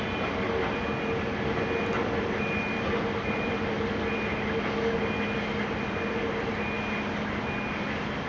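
Rail equipment's motor running with a steady drone, while a high warning beeper sounds about once a second.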